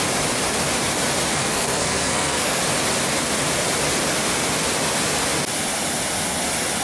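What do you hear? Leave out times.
Waterfall water pouring over and between large river boulders: a steady, dense rush of falling and churning water.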